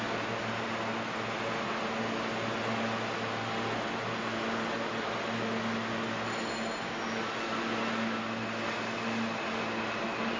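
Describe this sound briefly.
R160B subway train standing at the platform, its air-conditioning and onboard equipment giving a steady hum.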